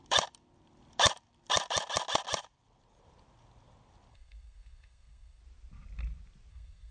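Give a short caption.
Airsoft rifle firing close by.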